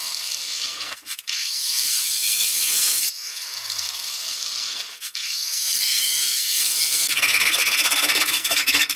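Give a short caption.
Scattered scraping and clicking of tools and materials being handled on a workbench.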